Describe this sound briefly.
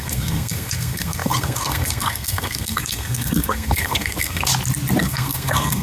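Small long-haired dog eating wet loaf dog food mixed with dry kibble from a stainless-steel bowl: faint, irregular chewing with many small clicks and smacks.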